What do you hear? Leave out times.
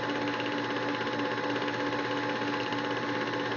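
Film projector running with a steady mechanical whir and hum.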